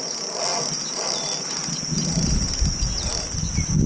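Steady high-pitched insect buzzing from the marsh grass. From about two seconds in, a low, uneven rumble of wind buffeting the microphone builds and becomes the loudest sound near the end.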